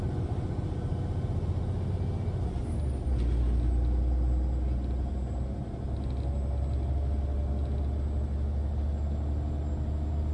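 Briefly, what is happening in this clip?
MAZ-203 city bus heard from inside the cabin while driving: a steady low engine rumble with transmission whines that rise and fall with speed.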